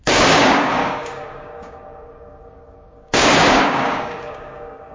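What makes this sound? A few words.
rifle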